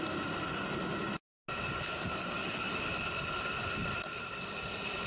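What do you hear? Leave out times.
Coal-fired 7¼-inch gauge miniature live steam locomotive hissing steadily as it raises steam, with a steady high tone running through the hiss.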